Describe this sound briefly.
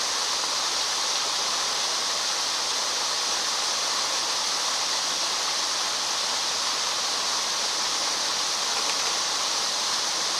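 Steady rushing hiss of outdoor background noise.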